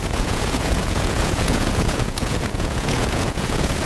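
Mouth sounds of chewing a mouthful of coconut-filled mooncake: soft, wet chewing with many small clicks.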